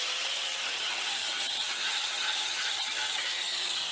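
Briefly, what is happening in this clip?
Angle grinder with an abrasive disc grinding down a laminated zebrawood axe handle blank. Its motor pitch sags and rises as the disc bites into the wood.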